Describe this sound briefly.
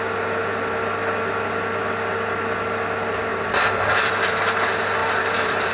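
An electric power tool running steadily with a constant whine.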